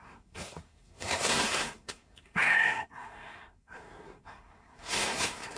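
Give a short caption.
A person breathing hard in distress.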